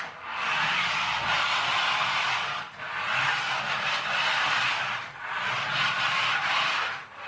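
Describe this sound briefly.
Small electric motor and plastic gearbox of a radio-control conversion of a toy Chevrolet Silverado truck, whirring with a raspy hiss as it drives across a hard floor, its wheels rubbing on the surface.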